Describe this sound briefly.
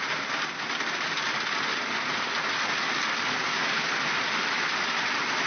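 Heavy monsoon rain pouring down on pavement and yard, a dense steady hiss that swells and eases slightly.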